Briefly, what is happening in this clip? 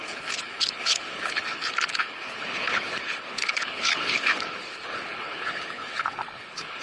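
Knife cutting through a frigate tuna and scraping on a plastic cutting board while the fish is filleted.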